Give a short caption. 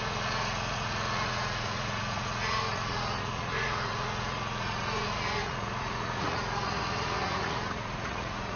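Stand-on zero-turn mower engine running steadily at a constant speed as the mower drives along.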